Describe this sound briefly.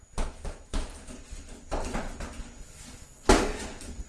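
Punches and kicks landing on a hanging Everlast heavy bag in an irregular series of thuds.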